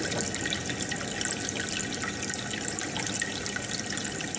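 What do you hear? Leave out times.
Aquarium water bubbling and trickling steadily from the air bubbler or filter, with many small pops of bubbles breaking the surface.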